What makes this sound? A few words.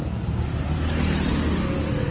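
road traffic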